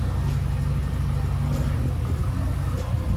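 Mazda RX-7 FD's twin-rotor 13B-REW rotary engine idling steadily just after being started, a low even rumble. It seems to be in good health.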